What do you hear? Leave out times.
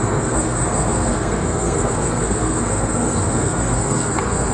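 Insects chirring steadily in a high, finely pulsing band over a constant low background noise.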